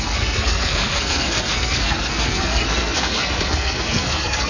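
Water running steadily, an even trickling rush with no breaks.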